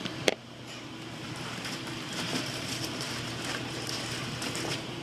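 Clear plastic wrapping crinkling and rustling as a leather satchel is pulled out of it and out of a cardboard shipping box, with a sharp click about half a second in.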